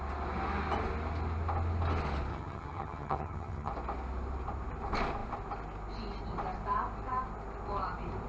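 Irisbus Citelis CNG city bus running under way, heard from the driver's cab: a low drone that builds for about three seconds as the bus pulls along, then drops back and carries on steadily. A single sharp knock sounds about five seconds in.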